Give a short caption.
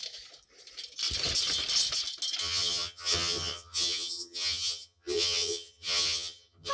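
Garden trampoline being bounced on.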